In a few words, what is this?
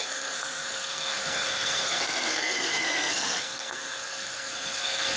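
chainsaw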